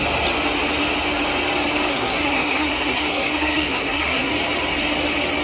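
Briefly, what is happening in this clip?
Workshop machinery running steadily.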